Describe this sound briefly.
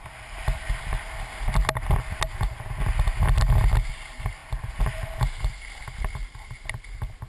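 Wind buffeting an action camera's microphone during a fast descent on snow, with the hiss and scrape of edges on packed snow.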